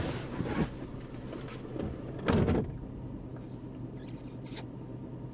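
Steady low hum inside a car cabin, with rustling at first and one sharp knock about two and a half seconds in, followed by brief rustling.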